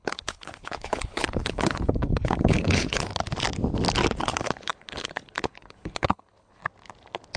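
Close-up handling noise of a GoPro being fixed against a tree branch: dense rubbing, scraping and knocking on the camera for about five seconds, then scattered clicks.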